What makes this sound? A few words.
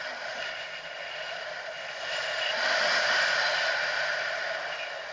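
wind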